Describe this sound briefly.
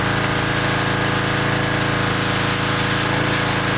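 Gas-engine pressure washer running steadily, its small engine humming under the loud hiss of the high-pressure water jet spraying a wooden shelf unit.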